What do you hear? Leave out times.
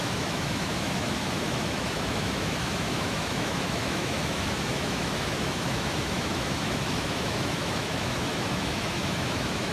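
Floodwater rushing through rapids on a creek at flood stage.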